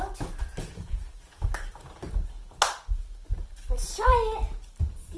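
Repeated thumps of children moving about and handling things on a wooden floor, with short high-pitched calls from a girl just after the start and again near the end.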